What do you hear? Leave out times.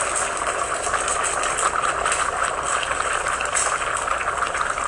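Water poured onto hot rice in a saucepan.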